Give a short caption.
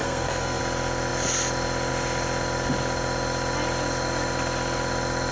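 Oxygen concentrator running with a steady, even hum while it supplies oxygen through a tube to a face mask, with a few faint soft knocks.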